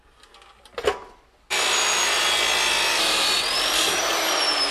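Abrasive chop saw cutting a metal bushing: a knock about a second in, then the saw starts suddenly and runs with a loud grinding hiss. A motor whine over it climbs, then falls slowly as the cut goes on.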